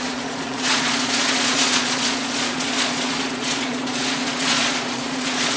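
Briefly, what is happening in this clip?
Thick clear plastic bags rustling and crinkling as a bag of king crab legs is pulled out of a plastic-lined box.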